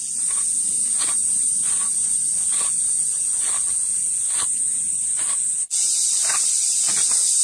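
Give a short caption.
Insects buzzing in a steady, high-pitched drone.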